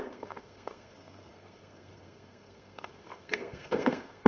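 Hands handling boxed parts and cardboard packaging: a few soft clicks and rustles, a quiet pause, then more light clicks and rustling with one sharper tap near the end.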